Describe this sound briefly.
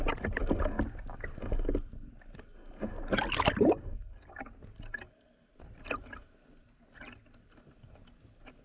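Sea water sloshing and splashing around a speargun-mounted camera held at the surface as a spearfisher swims, with many short crackling clicks.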